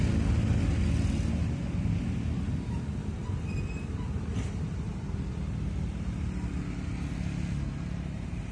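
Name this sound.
truck engine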